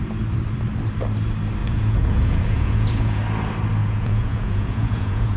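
Steady low rumble of road traffic, with a constant low hum.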